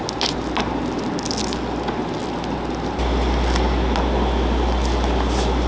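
Soft squishing of cream filling pressed out of a piping bag's metal tip onto macaron shells, with a few small sharp clicks. A low steady hum underneath gets louder about three seconds in.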